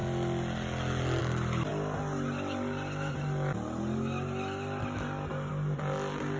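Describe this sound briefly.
Car engines held at high revs during burnouts, tyres spinning and squealing on concrete.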